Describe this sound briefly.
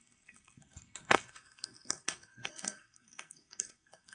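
Dried fish frying in hot oil in a steel kadai over a wood fire.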